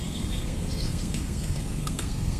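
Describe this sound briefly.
Outdoor ambience: a steady low rumble with a few brief, faint high chirps like birds.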